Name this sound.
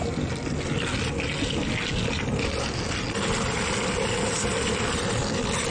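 longboard wheels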